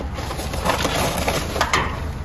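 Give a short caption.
Rummaging through trash in a dumpster with a reach grabber.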